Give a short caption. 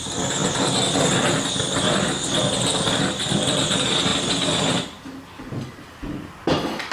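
Handheld butane blowtorch burning with a steady hiss that has a high whistle in it, passed over wet acrylic pour paint to pop air bubbles and bring up cells.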